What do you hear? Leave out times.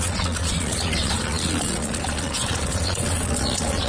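Doberman pinscher eating a wet mix of rice and meat from a stainless steel bowl: steady chewing and gulping with many small clicks. A low hum underneath swells and fades.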